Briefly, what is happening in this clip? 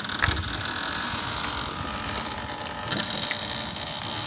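Rustling and rattling of electrofishing gear being handled in a plastic basket.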